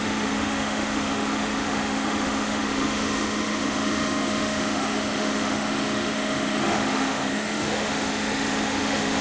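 Heckler & Koch BA 40 vertical machining center running with a steady machine hum and whir while its table traverses, with spindle off. The pitch of the hum shifts slightly near the end.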